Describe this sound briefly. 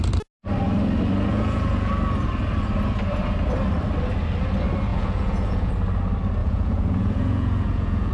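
CFMoto X8 ATV's V-twin engine running steadily as it rides a dirt forest trail.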